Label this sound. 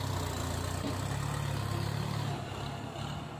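tractor engine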